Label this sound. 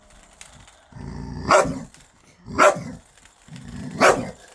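dog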